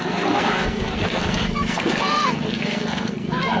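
Legs wading through shallow lake water, splashing with each step, over a steady low hum, with voices calling out near the end.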